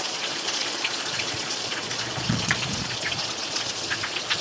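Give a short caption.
Steady rain falling, with many separate drops ticking sharply over an even hiss.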